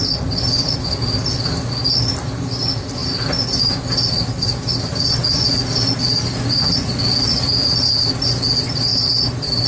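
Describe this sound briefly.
A cricket chirping steadily in a fast, pulsing high trill, over a low steady hum.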